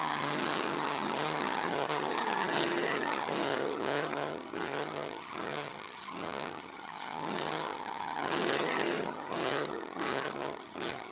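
A car being slid (drifted): its engine revving up and down again and again, roughly once a second, with tires skidding and squealing.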